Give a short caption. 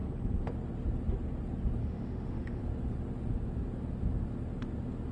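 Steady low background rumble, with a few faint clicks as a spark plug wire is pulled off and an inline spark tester is fitted onto the plug.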